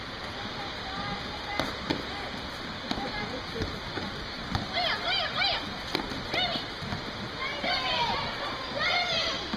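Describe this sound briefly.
Indoor basketball game.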